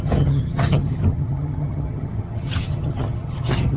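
A Freightliner truck's windshield wiper arm being worked by hand on its pivot, giving a few light clicks and knocks in the first second and again near the end, over a steady low rumble.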